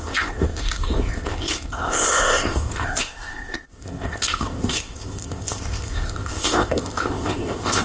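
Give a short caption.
Close-miked chewing and wet mouth sounds of a person eating biryani rice and curried meat by hand: many small smacks and clicks throughout.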